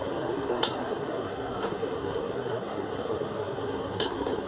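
A few light clicks and taps from small items being handled on a tabletop, two near the start and a quick run of three near the end, over a steady hiss and a low hum.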